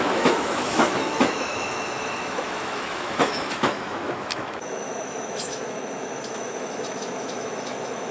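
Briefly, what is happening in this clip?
ScotRail Class 334 electric multiple unit running past, its wheels clacking over rail joints in quick groups of beats. After a cut, an electric multiple unit pulls away: its traction motors give a steady hum that turns into a rising whine of several tones climbing together as it accelerates.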